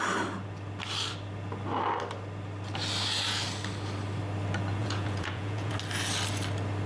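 Small lab apparatus being slid across and set down on a benchtop: several short rubbing, scraping sounds and a few light clicks, over a steady low hum.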